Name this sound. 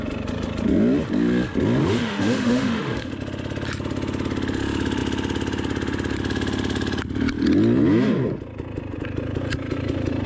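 dirt bike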